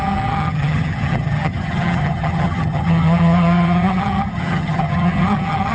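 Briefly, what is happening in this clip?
Superkart's 250 cc two-stroke twin-cylinder PVP engine at racing speed, its pitch climbing again and again as it pulls through the gears, dropping back sharply at each shift or lift-off.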